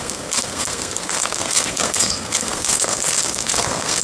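Irregular crunching and crackling of footsteps on loose pea gravel, with leafy branches rustling close by.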